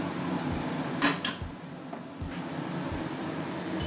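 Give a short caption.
Wooden spatula stirring and scraping a dry, crumbly semolina and coconut filling around a pan.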